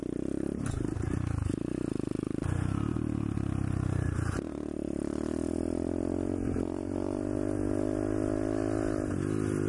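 SSR 125cc pit bike's single-cylinder four-stroke engine running under throttle as the bike accelerates. The revs rise and fall unevenly at first, then from about halfway the engine note climbs steadily, dipping briefly near the end.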